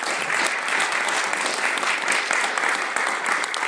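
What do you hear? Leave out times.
Audience applauding.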